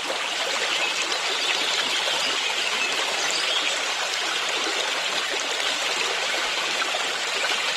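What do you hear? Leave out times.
A small wild forest brook, about a metre wide, flowing with a steady, even babble of running water.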